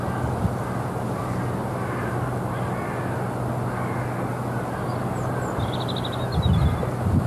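Outdoor ambience: a bird calling, with a quick run of short high chirps about six seconds in, over a steady low hum. Near the end, wind gusts buffet the microphone.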